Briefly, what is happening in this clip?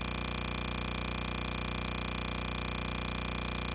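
A loud, unchanging mechanical running noise, a steady whirring rattle that holds the same pitch and level throughout.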